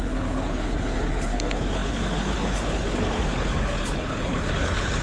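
Steady noise of motor traffic passing close beside a moving bicycle, a dense low rumble with a few faint ticks.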